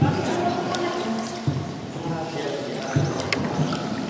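Indistinct voices talking, with dull knocks about every second and a half.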